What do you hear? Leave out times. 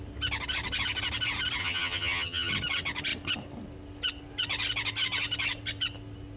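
Wild birds calling in the bush: bouts of dense, overlapping chattering calls.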